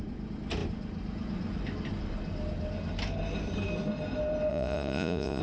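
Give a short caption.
Vintage Liverpool bogie tram No.762 running on its rails, heard from the driver's platform.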